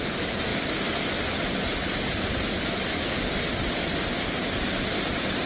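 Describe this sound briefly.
Water rushing over sandstone ledges and small cascades.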